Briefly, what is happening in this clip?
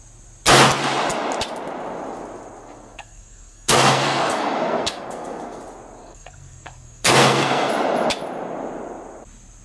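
AR-15 rifle firing .223 rounds in slow aimed single shots.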